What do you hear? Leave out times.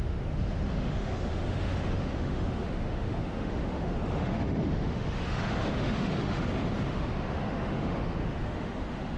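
Sea surf breaking on the beach under strong wind, with heavy wind buffeting the microphone.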